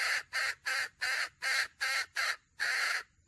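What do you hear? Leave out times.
Red junglefowl hen calling.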